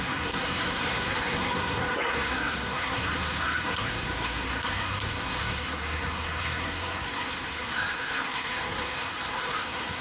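Street traffic with one short, loud vehicle horn toot about one and a half seconds in, over a steady low engine hum.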